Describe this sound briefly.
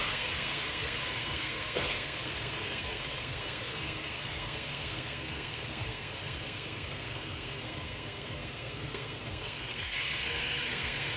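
Chunks of meat on the bone sizzling and frying in hot spiced oil in a stainless-steel pot, with a couple of faint knocks.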